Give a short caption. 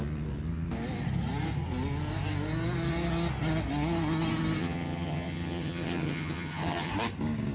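Motocross dirt bike engines revving up and easing off again and again through gear changes as they ride the track. The sound changes abruptly several times.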